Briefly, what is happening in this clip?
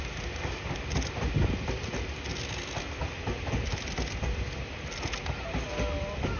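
Yellow Seibu electric train cars, a Shin-101 series set coupled with 2000 series cars, rolling along the track and passing close by, with wheel-on-rail running noise.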